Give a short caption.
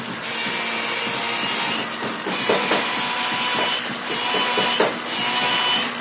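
Angle grinder fitted with a sanding pad, running and sanding the face of a wood slab.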